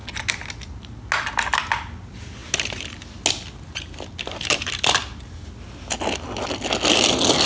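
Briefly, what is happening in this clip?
Small die-cast toy cars handled by hand on a wooden floor and plastic track pieces: scattered clicks and taps as they are picked up and set down.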